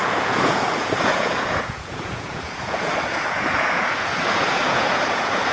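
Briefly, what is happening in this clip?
Small sea waves breaking and washing up a sandy beach.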